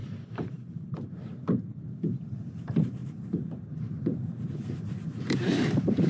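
Small waves lapping against a plastic kayak hull, a light slap about every half second, with wind on the microphone growing louder near the end.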